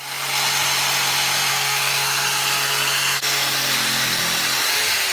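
Corded jigsaw cutting through a shiplap board: the motor starts suddenly and runs steadily with the blade buzzing through the board, then winds down with a falling pitch near the end.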